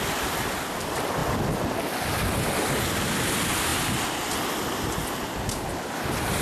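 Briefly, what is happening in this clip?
Small waves washing onto a sandy shore, with wind buffeting the microphone.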